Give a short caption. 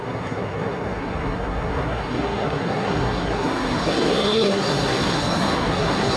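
A train passing, its wheels squealing: a rumbling noise that builds and stays loud, with high steady squeals that start and stop several times over it.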